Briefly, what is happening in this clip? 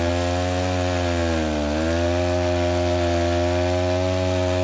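Vintage Stihl S10 two-stroke chainsaw sawing through a log at full throttle.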